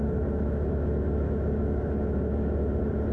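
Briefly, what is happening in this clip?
Van's RV-12iS light aircraft's Rotax 912 iS engine and propeller running steadily in level cruise, an even, unchanging drone.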